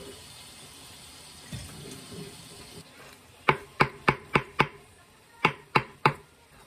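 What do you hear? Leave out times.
Chef's knife chopping basil on a wooden cutting board.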